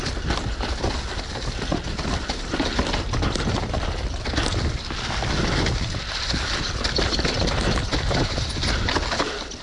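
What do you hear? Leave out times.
Downhill mountain bike riding a rough trail: tyres over the ground, with the bike rattling and knocking sharply and often over a steady rumble of wind on the GoPro's microphone.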